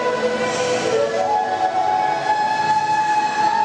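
Concert flute played solo in slow, held notes: a lower note, then a step up about one and a half seconds in to a long held higher note.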